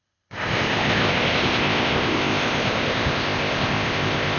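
Fast-flowing river water rushing, a steady even noise that starts about half a second in.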